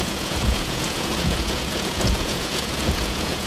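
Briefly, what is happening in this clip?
Steady rain falling on a car windscreen.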